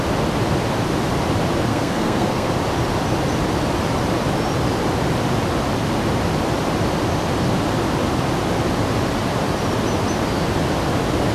瀑布路, 烏來里, Wulai Dist., New Taipei City - the waterfall
Facing the waterfall, Traffic sound, Birds call, The plane flew through
Zoom H2n MS+ XY
New Taipei City, Taiwan, 5 December 2016, ~10:00